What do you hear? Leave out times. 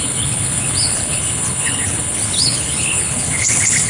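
Outdoor field ambience.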